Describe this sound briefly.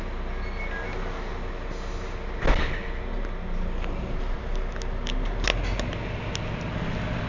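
Mercedes-Benz Citaro C2 Euro 6 city bus engine idling steadily.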